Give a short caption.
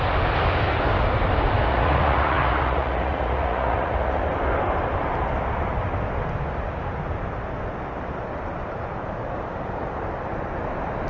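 Boeing 777X's twin GE9X turbofan engines at takeoff thrust.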